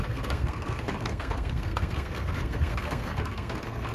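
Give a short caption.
Steady rain, with many drops ticking on a hard surface, over a low steady rumble.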